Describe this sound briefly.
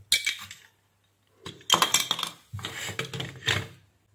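Plastic housing of an electric steam iron being pried apart with a small screwdriver and handled: irregular clicks, scrapes and rattles of plastic parts, coming in bursts with short pauses.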